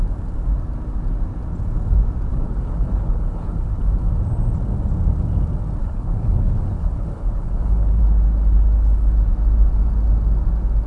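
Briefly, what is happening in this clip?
Steady engine and tyre road noise of a moving car, heard from inside the cabin, mostly a low rumble.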